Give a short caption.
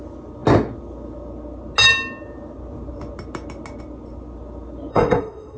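A drinking glass knocks against a glass mixing bowl as flour is tipped out of it: three sharp knocks.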